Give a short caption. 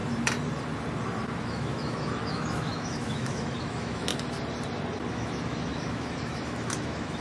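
Steady outdoor ambience with a low hum, faint bird chirps and a few sharp clicks scattered through it.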